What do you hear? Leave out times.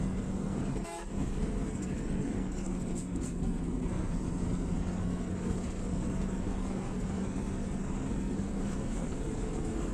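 Steady engine drone and road noise of a coach bus driving on a highway, heard from inside the cabin.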